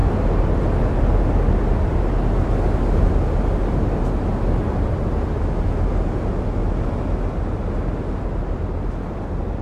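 Steady low rushing roar of wind and spraying powder snow as a snowboard carves through deep powder, easing off slightly near the end.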